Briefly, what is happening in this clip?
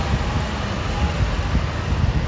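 City street traffic heard from a moving tour bus.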